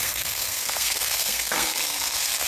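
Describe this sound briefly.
Fish pieces frying in hot oil in a metal wok.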